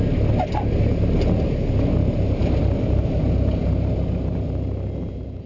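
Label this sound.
propeller airplane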